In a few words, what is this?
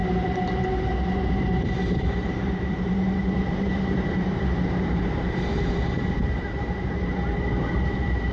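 train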